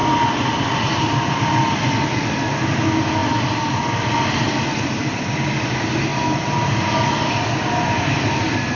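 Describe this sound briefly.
Two coupled class 403 ICE 3 high-speed trainsets passing.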